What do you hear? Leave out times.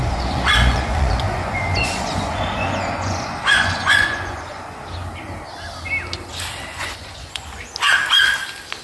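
Outdoor garden sound: short bird chirps over a low rumble.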